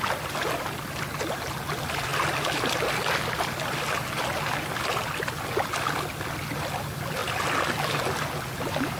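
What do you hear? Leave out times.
Steady low drone of a ship's engine, with wind and water noise over it.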